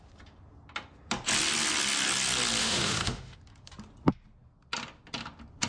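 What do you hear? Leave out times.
Power ratchet running the strut mount nuts down on top of a front strut tower: two short bursts.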